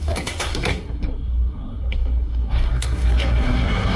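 Light clicks, taps and rustles of a thin plastic phone back cover and small pieces of double-sided tape being handled and turned over. The clicks come in a quick cluster in the first second, then a few single ones.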